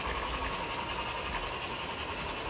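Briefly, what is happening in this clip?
O gauge model train running past with its digitally controlled onboard sound.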